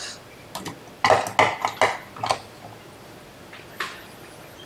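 Small sharp clicks and taps of a screwdriver and fingers on the plastic modules and terminals of a wiring training panel: a quick run of about five between one and two and a half seconds, and a single one near four seconds.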